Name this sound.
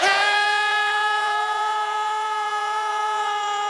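man shouting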